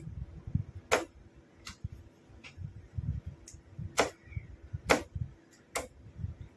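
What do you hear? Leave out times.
A Morse signalling key clicking as it is pressed and released to flash a signal lamp: about a dozen sharp clicks at uneven intervals, with dull low thuds in between.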